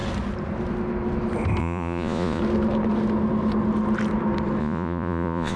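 A steady motor hum, even in pitch, with a single sharp knock about two seconds in and a few faint clicks.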